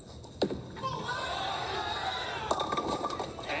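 A bowling ball drops onto the lane with a sharp thud just after the start, and crowd noise builds while it rolls. A loud crash of the ball hitting the pins comes a little under three seconds in. It is heard through a television's speaker.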